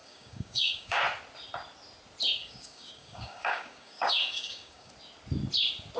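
A kitchen knife cutting peeled potatoes on a wooden cutting board, the blade giving a few sharp knocks on the board. A small bird chirps short calls in between, about every second and a half.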